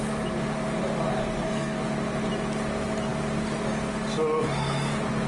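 Steady mechanical hum made of several fixed tones at an even level. A man says "So" about four seconds in.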